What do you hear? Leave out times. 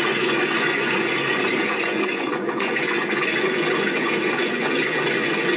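A steady, unchanging mechanical drone made of many held tones, like a running engine, with no separate knocks or calls standing out.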